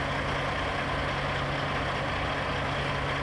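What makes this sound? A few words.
truck engine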